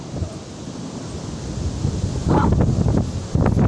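Wind buffeting the phone's microphone in steady noise, gusting to a heavy rumble in the second half.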